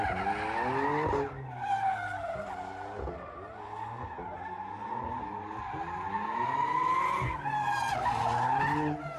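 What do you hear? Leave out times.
A drift car's engine revving up and down again and again while its tyres squeal as it slides.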